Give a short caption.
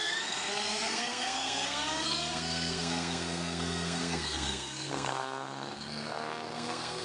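Align T-Rex 600E electric RC helicopter spooling up.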